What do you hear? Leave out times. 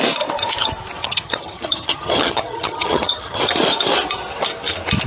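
Wooden chopsticks clicking and scraping on a ceramic plate as the last of the rice is swept into the mouth, with close chewing and eating noises.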